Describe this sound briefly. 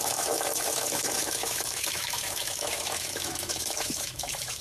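Engine coolant pouring from the pulled lower radiator hose and water pump neck into a drain pan, a steady splash that tapers off as the flow dies down.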